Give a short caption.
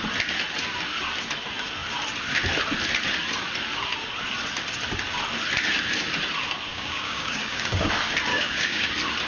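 AFX slot cars running around the plastic track, their small electric motors and gears giving a steady high whirr with rapid clicking.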